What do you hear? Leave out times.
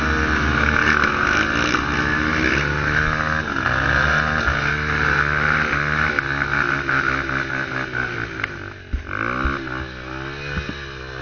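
Youth quad (ATV) engine running, with the revs rising and falling over and over as it rides a rough dirt trail.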